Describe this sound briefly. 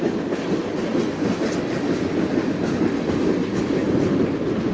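Tank cars of a CN freight train rolling slowly past through a speed restriction.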